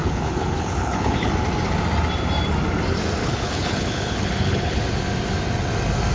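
A GMP 3 HP, 160-bar high-pressure washer with a single-phase electric motor running under load, a steady motor-and-pump drone with the hiss of foam spraying from its foam lance. Street traffic sounds behind it.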